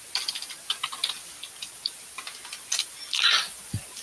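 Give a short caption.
Computer keyboard typing.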